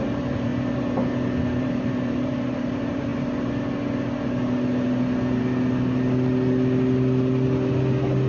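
Miele Professional PW 6065 Vario commercial washing machine in its 60 °C main wash, humming steadily as the drum tumbles the sudsy load. About five seconds in, the hum changes pitch and grows a little louder as the drum starts turning again after a pause.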